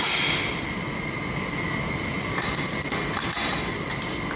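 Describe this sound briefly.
Kitchen clatter.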